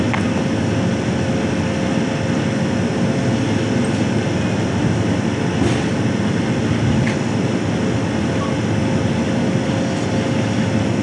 Soundscapes > Indoors
In this recording, you can hear the different sounds of a waiting room at the Almazora Health Center. Recorded on October 17, 2025.